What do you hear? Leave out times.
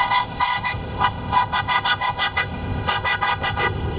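Car horns honking in repeated beeps from a passing line of cars, over a steady traffic hum.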